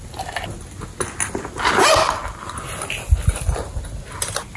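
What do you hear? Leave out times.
Hard plastic makeup cases being handled and tapped as loose glitter is shaken out of them onto slime: irregular bursts of clattering, tapping and scraping with short pauses between.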